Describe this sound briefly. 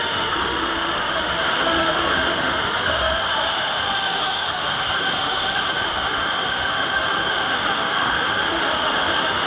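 Racing go-kart engine running under throttle, heard from the kart's own onboard camera, its note rising and falling through the corners over a loud steady rush of wind and vibration noise.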